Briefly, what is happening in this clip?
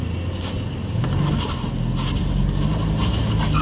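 Off-road 4x4 vehicle's engine working under load, its revs rising and falling repeatedly, with a few knocks along the way.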